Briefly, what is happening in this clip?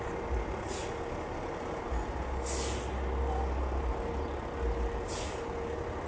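Fire truck's diesel engine running as the truck manoeuvres.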